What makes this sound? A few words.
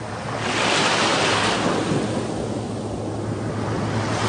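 sea waves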